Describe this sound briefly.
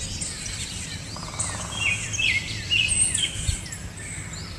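Several birds singing at once: many short chirps and repeated fast, high trills, over a low steady background noise.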